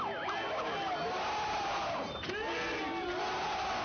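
A large crowd of rioters yelling and shouting at once, many voices overlapping, loud and continuous.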